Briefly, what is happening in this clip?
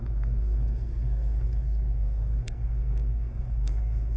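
Engine of a 1946 Chevrolet pickup running, heard from inside the cab as the truck pulls away.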